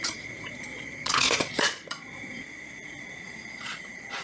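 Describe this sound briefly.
Handling noise from tools and a piece of cardboard being set down on a tiled floor: a few light clicks.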